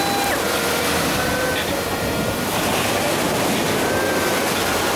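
Steady surf and wind noise on the microphone. In the first half-second a Whites TDI pulse induction metal detector sounds its target tone, jumping up and down in pitch as the coil sweeps over a buried target. Fainter steady tones come and go later.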